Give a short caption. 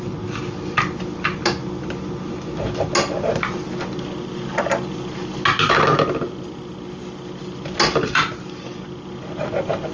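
Pizza cutter cutting a flour tortilla, its wheel clicking and clinking against a hard surface in an irregular string of sharp ticks.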